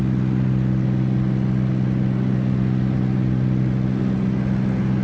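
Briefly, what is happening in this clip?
Light aircraft's engine and propeller droning steadily, heard from inside the cabin.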